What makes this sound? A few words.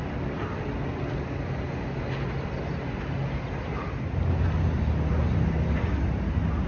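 traffic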